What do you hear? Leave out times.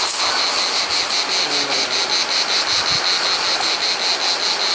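A steady chorus of crickets chirping, a high even pulsing trill.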